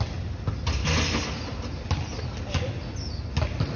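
Scattered dull thuds and taps at an uneven pace, like a ball bouncing or feet landing on hard ground, with a few short falling bird chirps.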